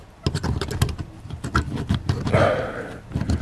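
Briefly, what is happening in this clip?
Quick irregular clicks and taps of a small LED festoon bulb being handled and pushed into the metal spring contacts of a truck's plastic overhead dome-light fixture.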